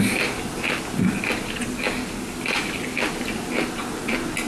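Close-miked chewing of fibrous pineapple rind: soft, irregular wet clicks and mouth smacks.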